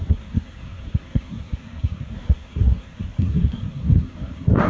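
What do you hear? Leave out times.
Handling noise on a handheld phone's microphone.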